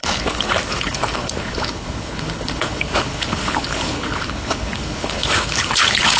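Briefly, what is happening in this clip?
Hands sloshing and digging through shallow muddy puddle water, with several short bursts of splashing and a few sharp clicks.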